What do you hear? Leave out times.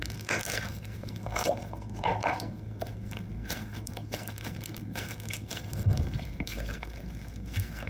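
Hands squishing, stretching and pressing a soft butter/clay slime, giving irregular sticky crackles and sharp bubble pops.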